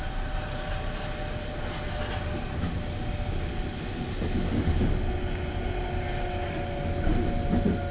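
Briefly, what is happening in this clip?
Berlin S-Bahn electric train running, heard from inside the passenger car. A steady low rumble of wheels on rail carries a whine held at two pitches that drift a little, with a few knocks from the running gear.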